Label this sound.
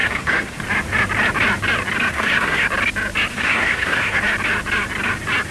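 gannet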